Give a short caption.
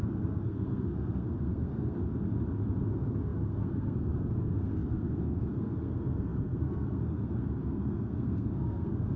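Cabin noise inside a Bombardier Dash 8 Q400 turboprop on approach with the landing gear down: a steady drone of its Pratt & Whitney PW150A engines and six-bladed propellers.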